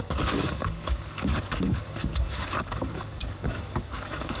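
Hands rummaging through the contents of a backpack's unzipped admin pouch: light rustling with scattered small clicks and taps, two sharper clicks about two and a half and three and a half seconds in.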